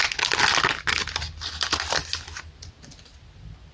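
Foil wrapper of a Panini Chronicles baseball card pack being torn open and crinkled by hand, a quick run of sharp crackling rustles that stops about two and a half seconds in.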